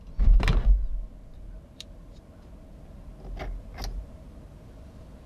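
Hammer blows on a punch, driving a small retaining pin out of a Subaru STI shift lever: two heavy knocks with a deep thud about half a second in, then a sharp click and two lighter taps later on.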